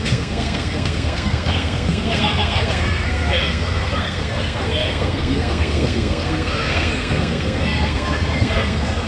Mildenberg, Zehdenick, Germany - chaos communication camp 2015, am see
at the bathing spot, an der badestelle des ziegeleiparks mildenberg; recorded in occasion of the 2015th chaos communication camp, aufgenommen ebenda